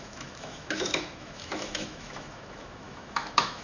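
A few light clicks and rustles of hard-drive data cables being handled and pushed into place inside a metal PC case.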